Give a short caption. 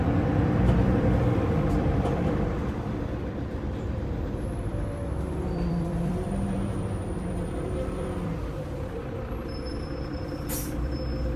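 Mercedes-Benz OM906LA straight-six diesel of a Citaro O530 bus, heard from inside the rear of the saloon.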